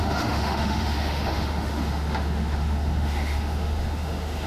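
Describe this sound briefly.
Tata Hitachi EX215 hydraulic excavator's diesel engine running steadily with a deep drone while the machine digs and swings through broken rock.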